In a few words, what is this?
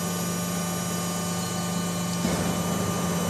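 hydraulic shear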